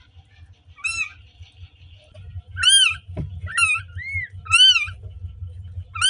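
Newborn kitten crying: about six short, high-pitched squeaky mews, each rising and falling in pitch. The first is faint, and the louder ones come from about two and a half seconds in. A low steady rumble runs underneath.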